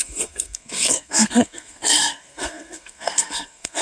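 Footsteps crunching on a gravelly dirt trail at a brisk walk, an irregular run of short scuffs and crunches, with a short laugh about one and a half seconds in.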